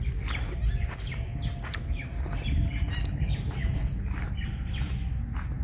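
Small birds chirping in short, scattered calls over a steady low rumble, with occasional sharp clicks.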